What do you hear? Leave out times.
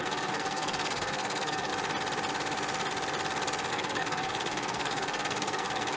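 A steady machine-like whirr with a constant hum running through it, unchanging in level and pitch throughout.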